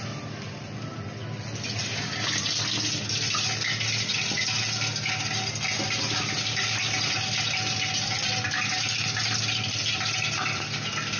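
Gulab jamun deep-frying in hot oil in a pan: a steady sizzle with crackles that grows louder about one and a half seconds in and cuts off abruptly near the end.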